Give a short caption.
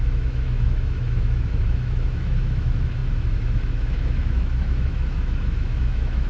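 Vehicle engine running while driving a rough trail: a steady low rumble whose pitch shifts now and then with the throttle.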